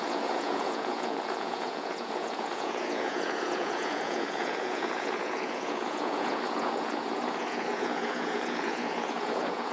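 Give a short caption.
Mil Mi-8 helicopter running steadily, its twin turboshaft engines and rotor loud and constant.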